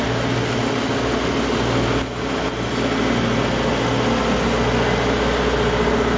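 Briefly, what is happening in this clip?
Diesel semi tractor-trailers driving slowly past in a line, their engines running steadily.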